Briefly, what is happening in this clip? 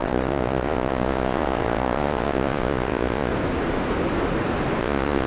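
Storm wind and heavy breaking seas around a tanker at sea: a steady, dense rush of noise with wind on the microphone.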